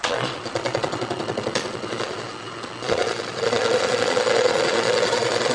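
Metal lathe running with a fast, even rattle over a low hum, starting suddenly just after the beginning. About two and a half seconds in it grows louder, with a steady mid-pitched hum.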